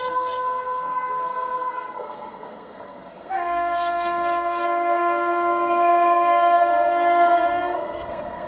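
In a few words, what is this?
train horn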